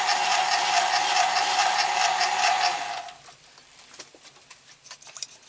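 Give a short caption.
Clicks and knocks of a machine vise being tightened and tools being handled.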